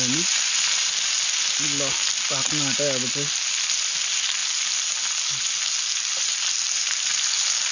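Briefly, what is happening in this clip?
Thin-cut pork slices sizzling steadily in a hot flat pan over a wood fire, a continuous frying hiss.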